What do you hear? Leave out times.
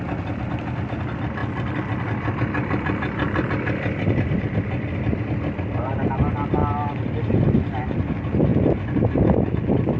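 A 40 hp Yamaha outboard motor running steadily as the boat moves along.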